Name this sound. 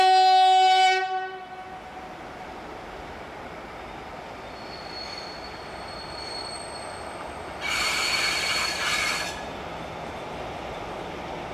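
diesel locomotive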